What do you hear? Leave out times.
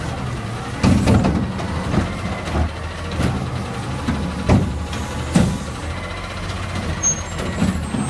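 Front-loading garbage truck with a Curotto-Can automated arm.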